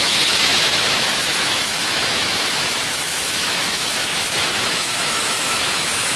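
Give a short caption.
JETPOL GTM100 micro turbojet running on a test stand, first at a low setting with a steady high whine.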